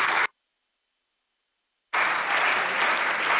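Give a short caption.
Applause from the deputies in a parliament chamber.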